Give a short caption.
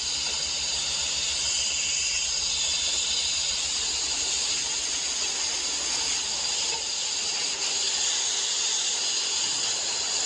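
Abrasive blasting of steel plate: a loud, steady hiss of air and grit from the blast nozzle.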